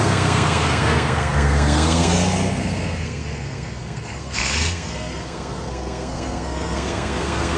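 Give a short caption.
Antique Brockway trucks driving past one after another.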